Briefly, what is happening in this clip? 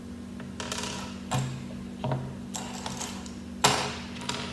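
Small plastic Lego pieces clicking and snapping together and knocking on a wooden tabletop: a scattered run of sharp clicks and taps.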